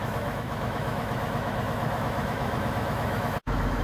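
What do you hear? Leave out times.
Boat engine running steadily under way, mixed with rushing noise.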